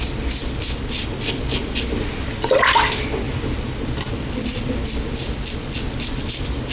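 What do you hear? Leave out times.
LASSCo BBS-1 stainless steel safety razor with a Gillette Silver Blue blade cutting through lathered stubble: quiet, rapid scratchy rasps of short strokes, coming in several runs.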